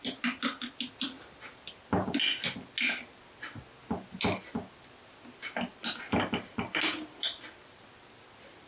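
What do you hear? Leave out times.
A spoon and measuring cup clinking and knocking against glass bowls and a glass flour jar while yeast is stirred and flour is scooped. The knocks come irregularly.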